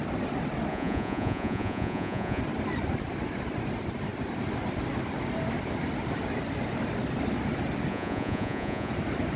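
The Bad Gastein waterfall on the Gasteiner Ache rushing down its rock cascade, a loud, steady roar of white water.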